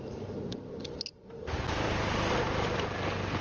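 A few light clicks as a helmet's strap is handled. Then, about a second in, the riding noise of a Honda motor scooter starts: a steady low engine hum under wind and road noise.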